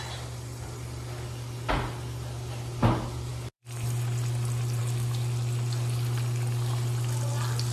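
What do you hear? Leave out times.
Clinks and knocks of a plate and utensils as whole fish are dredged in flour.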